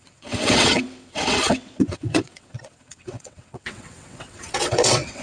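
Crepe fabric rustling in short, faint bursts as it is handled and trimmed with scissors, with one sharp click a little under two and a half seconds in and the loudest rustle about five seconds in.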